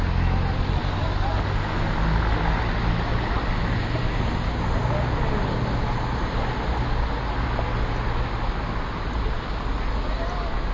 Place Charles de Gaulle, Lille, France - (406) Soundwalk around La GrandPlace in Lille
Binaural soundwalk around Place Charles de Gaulle (La Grand'Place) in Lille.
recorded with Soundman OKM + Sony D100
sound posted by Katarzyna Trzeciak
Hauts-de-France, France métropolitaine, France, 14 November 2018